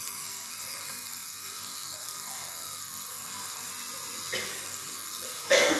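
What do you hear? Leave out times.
Pen-style tattoo machine running steadily as it inks skin.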